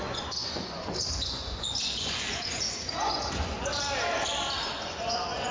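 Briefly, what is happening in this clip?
Basketball bouncing on a wooden court during play, with players' voices calling out, echoing in a large hall.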